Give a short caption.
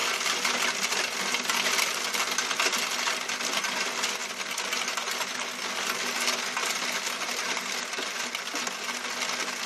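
Heavy downpour in a thunderstorm.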